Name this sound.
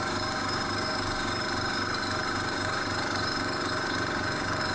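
air compressor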